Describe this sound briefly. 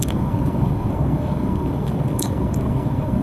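Cat eating from a dish: sparse, scattered crunching clicks, a dozen or so spread out, over a faint steady high hum.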